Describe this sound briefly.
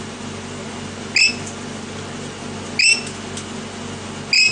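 Lorikeet calling.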